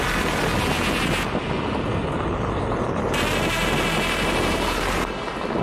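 Onewheel GT electric board rolling fast over a dirt trail, with wind buffeting the action-camera microphone. The hub motor's high whine comes and goes in stretches.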